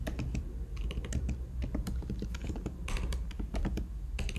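Typing on a computer keyboard: an uneven run of key clicks, with a couple of louder keystrokes toward the end.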